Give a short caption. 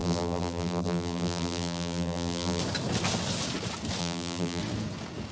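Hurricane rain and wind beating on a car, heard from inside the cabin while the windshield wipers run.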